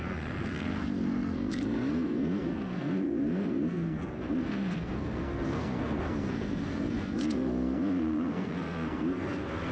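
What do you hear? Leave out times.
Kawasaki dirt bike engine heard up close from on board, revving hard and dropping off again and again as the rider works the throttle and gears over rough off-road terrain.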